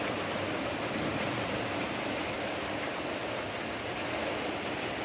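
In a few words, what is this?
rain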